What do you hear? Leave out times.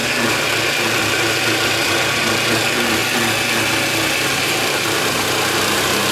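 Restaurant mixer grinder running, its motor a steady whine of several pitches, as it blends egg whites and oil into mayonnaise with oil poured in while it turns.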